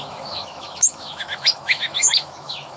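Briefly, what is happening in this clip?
Small birds chirping constantly in quick, overlapping short chirps.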